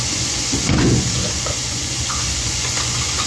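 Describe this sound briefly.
Fat sizzling steadily in a stainless steel frying pan, with scattered clinks and scrapes of a utensil against the pan.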